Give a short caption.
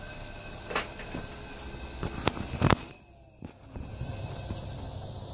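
Samsung Eco Bubble washing machine running, its belt-driven drum turning with a steady low hum. A few sharp knocks sound over it.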